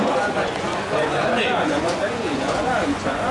typical city market, wonder of the senses...march 2009
SIC, Italia